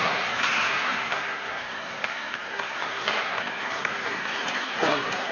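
Applause in an ice hockey rink: a steady patter of clapping, strongest in the first couple of seconds.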